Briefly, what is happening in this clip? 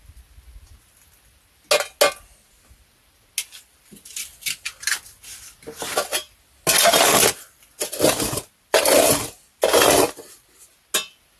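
Household objects being handled: a run of short scraping and clinking strokes with pauses between, about a dozen in all.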